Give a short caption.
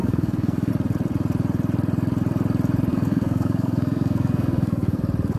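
Wind rumbling on the microphone of a moving motorbike, loud and steady.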